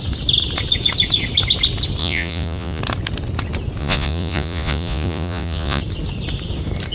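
A small bird singing a rapid run of high chirping notes, ending in a short falling note about two seconds in, then scattered sharp clicks over a faint outdoor background.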